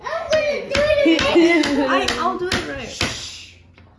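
Hands slapping together in a quick series, about seven sharp smacks roughly two a second, with a voice going on beneath them; the sound dies away near the end.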